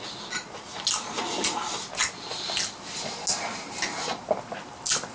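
A person chewing french fries dipped in ketchup, with irregular short smacking clicks from the mouth.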